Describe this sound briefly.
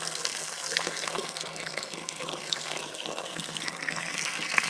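A stream of water pouring and splashing into the shallow water at the bottom of a large earthenware jar as the jar fills.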